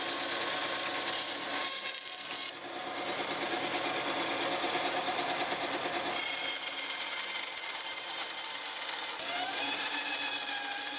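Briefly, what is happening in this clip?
Benchtop bandsaw running and ripping a thin wooden strip lengthwise into trim, a steady blade-and-motor noise with the wood being cut.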